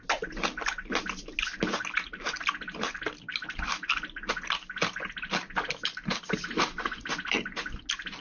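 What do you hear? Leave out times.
Close-miked biting into and chewing juicy cherry plums: repeated wet bites and chewing with many small clicks and slurps of juice.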